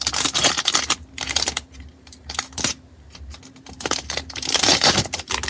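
Foil trading card packs crinkling and rustling as they are handled, in irregular bursts, with a lull in the middle before denser crinkling near the end.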